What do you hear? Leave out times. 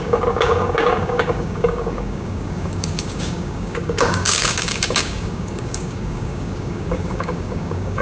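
Fingers handling small objects fixed to a wooden board.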